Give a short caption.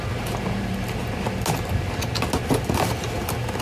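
Cardboard figure box being handled, turned over and set down on a bed, giving scattered light taps, clicks and rustles of card and plastic.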